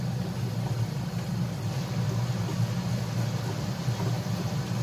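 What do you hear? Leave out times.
A steady low mechanical hum, under faint sizzling from chicken gizzards and long beans stir-frying in a pan. A wooden spatula scrapes the pan lightly a couple of times.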